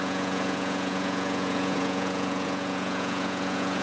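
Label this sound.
lawn mower engine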